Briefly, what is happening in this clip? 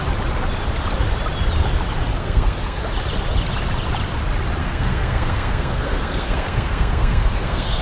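Running water, a steady rushing flow, with faint short high chirps now and then.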